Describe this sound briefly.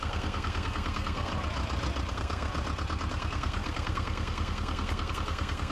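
Tomo Vinković TV-731 tractor's diesel engine running steadily with a fast chugging beat.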